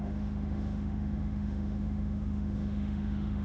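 Engine of firefighting equipment running steadily at constant speed, a low even drone that does not change pitch.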